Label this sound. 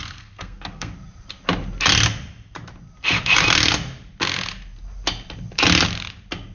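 impact wrench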